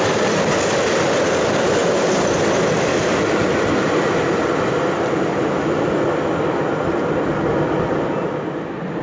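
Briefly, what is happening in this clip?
Freight train of car-transporter and flat wagons rolling past on a curve: a loud, steady rumble of steel wheels on rail with some wheel squeal.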